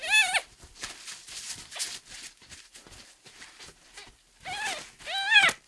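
A ten-day-old kitten mewing: three short, high cries, one right at the start and two close together near the end.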